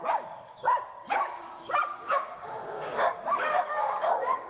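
Dogs barking over and over, led by a beagle: sharp barks that fall in pitch, about two a second, coming thicker and overlapping in the second half.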